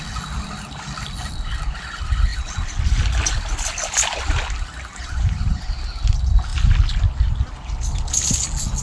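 A hooked bass splashing and thrashing at the water's surface as it is reeled in to the shore, loudest about three and a half seconds in and again near the end. A low, gusty rumble runs underneath.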